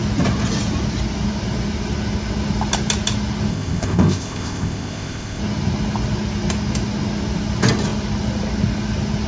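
A steady hum with a low held tone, with scattered light clinks of a metal ladle against a pot and glass jars as hot jelly is ladled into canning jars.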